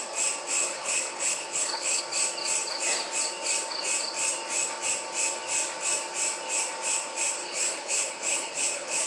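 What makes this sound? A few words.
cricket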